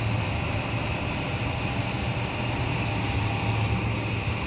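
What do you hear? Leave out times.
Machinery of a PVC profile extrusion line running.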